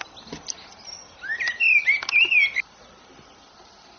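A songbird singing one short warbling phrase of whistled notes that rise and fall, from about one and a half to nearly three seconds in, over a faint outdoor background with a few small chirps and ticks.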